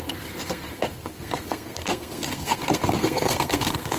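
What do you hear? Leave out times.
A small cardboard mystery box being handled and opened by hand: packaging rustles and scrapes.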